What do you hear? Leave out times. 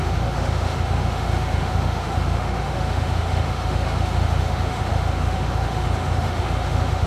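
Small industrial 'critter' locomotive's engine running steadily while it shifts a train of cars: a steady low rumble with a faint constant whine above it.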